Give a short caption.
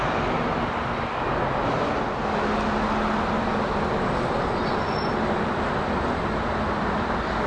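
Distant rumble of an Airbus A330-900neo's Rolls-Royce Trent 7000 turbofans as the airliner flies high overhead: a steady, even roar with a faint low hum in it.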